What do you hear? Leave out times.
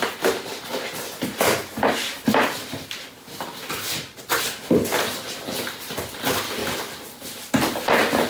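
Hollow plastic ball-pit balls clattering and knocking together as hands rummage through a pile of them on the floor, with irregular sharper knocks.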